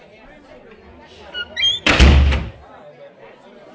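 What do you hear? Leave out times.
Low murmur of voices.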